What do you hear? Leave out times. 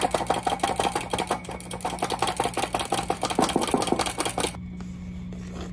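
Wire whisk beating softened butter in a stainless steel mixing bowl.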